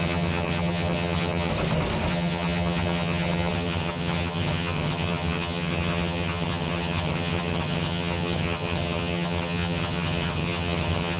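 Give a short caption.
Screw-making machine running at speed: a steady, rapid metallic clatter of its reciprocating dies and slides, over the constant hum of its drive.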